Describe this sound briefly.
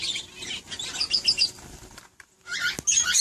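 Lovebird chattering in bursts of high, rapid, squeaky chirps, broken by short pauses.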